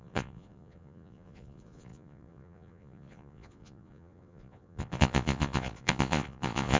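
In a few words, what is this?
power drill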